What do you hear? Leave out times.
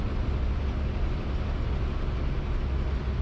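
Ashok Leyland diesel bus engine running steadily under way, heard from inside the driver's cabin together with road noise.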